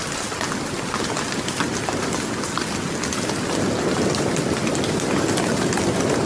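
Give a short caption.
Steady rain, with many separate drops ticking, over a low rush of wind that swells and eases.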